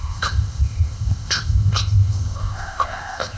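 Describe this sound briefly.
Young monkey calling for its mother while it eats: many short, sharp, high chirps.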